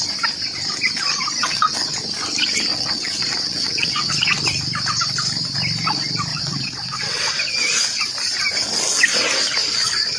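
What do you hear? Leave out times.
A flock of white broiler chickens clucking softly and pecking feed off dry ground, with many small scattered pecks and calls. A steady high insect drone runs behind them.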